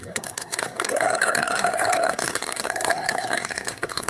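Spectators clapping at the end of a rhythmic gymnastics routine, with a high voice calling out two long held shouts in the middle.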